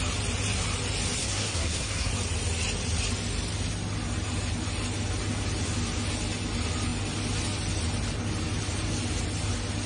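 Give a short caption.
Two-head laser cutting machine at work on a mirror acrylic sheet: a steady hiss with a low, even hum, no breaks or knocks.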